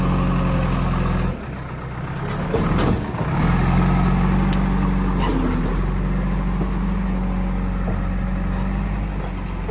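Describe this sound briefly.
JCB 3DX backhoe loader's Kirloskar diesel engine running steadily as the backhoe works.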